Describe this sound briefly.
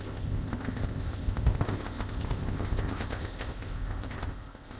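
Wind buffeting the camera microphone during a mountain-bike descent, with the Orbea Occam's tyres rolling over dry fallen leaves and a few knocks as the bike hits bumps.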